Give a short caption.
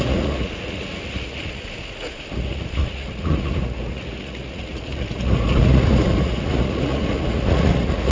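Wind buffeting the microphone of a camera on a moving mountain bike, a low rushing noise that swells into loud gusts several times, mixed with the rumble of tyres rolling over a dirt and rock trail.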